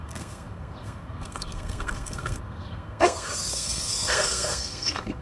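An old dog's long, breathy yawn of about two seconds, over a low steady rumble with a few faint ticks before it. A single sharp knock comes near the end.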